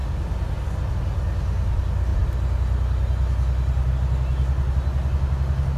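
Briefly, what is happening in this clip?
Alexander Dennis Enviro 400 MMC double-decker bus driving along, heard from on board: a steady low engine drone with road noise, the engine note shifting a few times as the bus changes speed.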